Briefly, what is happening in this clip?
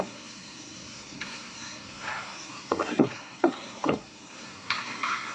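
Handling noise.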